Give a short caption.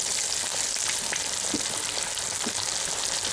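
Chicken samosas deep-frying in hot oil in an aluminium karahi.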